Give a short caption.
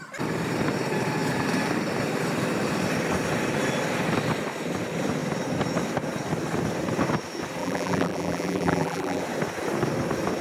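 A moving passenger train heard from inside the coach by a barred window: a steady loud rumble and rush of wheels on the rails and passing air.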